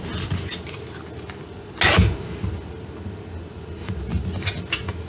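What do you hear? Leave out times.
Tarot cards being laid one at a time onto a pile on a table.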